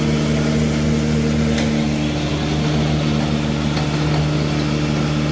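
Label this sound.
machine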